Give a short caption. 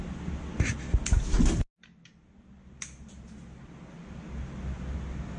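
Pet nail clippers snipping a chihuahua's claws: a few sharp clicks over a steady low room hum.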